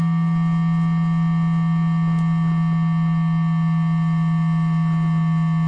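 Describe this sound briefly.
Inductor (electromagnetic pickup) recording of a JR East E2-1000 Series Shinkansen's traction motor drive while braking: its 3-level IGBT VVVF inverter in synchronous 1-pulse mode. A steady low hum with a few fainter higher tones above it, all falling slowly in pitch as the train slows.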